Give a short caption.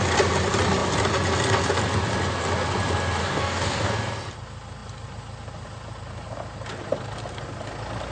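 Farm tractor engine running steadily while it drags a box blade with scarifier teeth over a gravel driveway, gravel scraping and crunching under the blade.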